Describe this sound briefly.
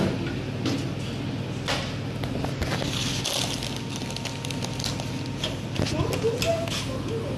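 Scattered short knocks and clicks from handling a disassembled LCD TV's metal backlight panel and its cable, over a steady low hum, with faint voices in the background.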